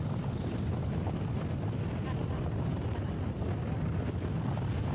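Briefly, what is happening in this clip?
Wind rushing over the microphone on a moving motorcycle, a steady low rumble of wind, engine and road noise.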